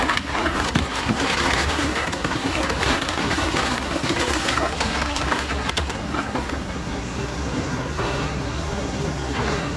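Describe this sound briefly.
Takeuchi TB2150 excavator's diesel engine running steadily while its bucket and thumb tear into an old wood-frame house, with wood cracking and debris crashing down.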